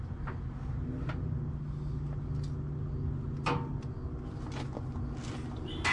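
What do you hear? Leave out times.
Salmon pieces being laid on the wire racks of an electric smoker: scattered light clicks and taps of fish and fingers on the metal grates.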